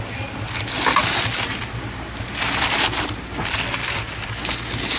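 Rustling and crinkling right against the microphone in four bursts of about a second each, as the phone rubs against the cat's fur and the white cloth or plastic beside it.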